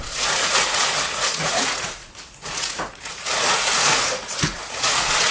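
Clear plastic zip bags holding small servo motors crinkling as they are handled and sorted, with a couple of soft thumps as bags are set down.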